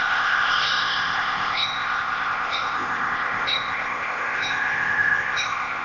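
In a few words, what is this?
model locomotive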